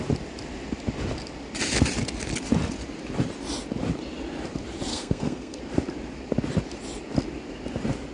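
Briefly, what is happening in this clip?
Footsteps crunching through deep fresh snow, irregular muffled crunches.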